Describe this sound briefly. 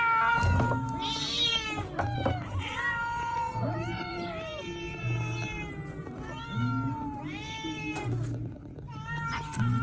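Cats meowing over and over, calls at different pitches overlapping one another.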